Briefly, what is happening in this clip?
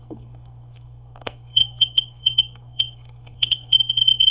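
Radiation survey meter's audio clicks counting beta and gamma from uranium ore through the probe's cover.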